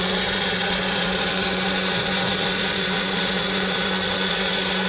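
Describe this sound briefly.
Single-serve personal blender running at full speed, blending a smoothie.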